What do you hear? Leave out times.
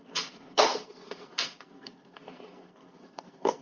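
Snap latches of a plastic Plano 3400 dry box being unsnapped to open it.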